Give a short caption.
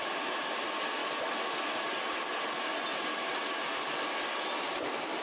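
Industrial machinery running steadily.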